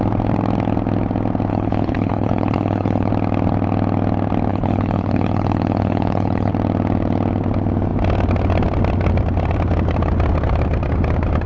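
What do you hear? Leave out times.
Harley-Davidson Forty-Eight's air-cooled V-twin running through a Vance & Hines exhaust while riding.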